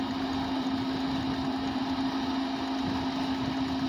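Tractor-driven threshing machine running while threshing pearl millet ear heads: a steady hum with one constant low note over an even rushing noise from the drum and engine.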